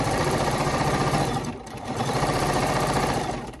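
Bernina 505 QE sewing machine stitching fast and evenly during free-motion quilting, run with its BSR stitch-regulator foot. The sound dips briefly just under two seconds in and stops shortly before the end.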